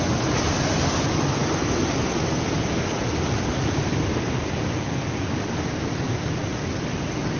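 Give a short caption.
River water rushing over rock cascades and small falls: a steady, unbroken roar of white water.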